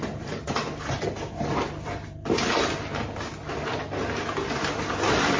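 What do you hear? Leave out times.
A cardboard shipping box being opened by hand: flaps scraping and folding back.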